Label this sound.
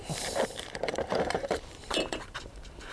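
split shot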